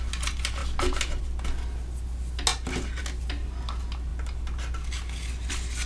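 Light taps, clicks and scrapes of paper-crafting supplies being handled on a tabletop, a few scattered knocks rather than any steady rhythm, over a low steady hum.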